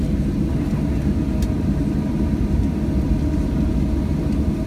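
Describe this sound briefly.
Steady low drone inside the cabin of a Boeing 737-700 on the ground, unchanging throughout.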